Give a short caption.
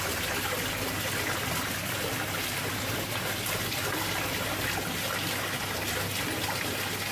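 Small garden waterfall splashing steadily down a stepped rock cascade into a fish pond.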